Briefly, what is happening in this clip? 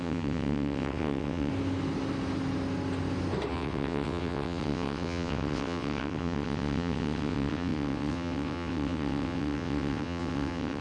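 Komatsu PC290LC excavator's diesel engine running steadily under load.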